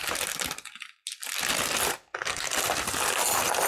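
Plastic bag of jewelry crinkling as it is handled, with small sharp clicks from the pieces inside. It comes in irregular stretches with two brief pauses.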